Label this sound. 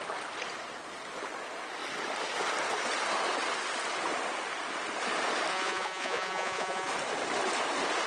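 ocean waves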